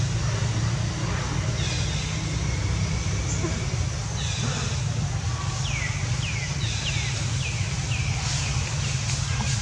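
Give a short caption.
Outdoor ambience.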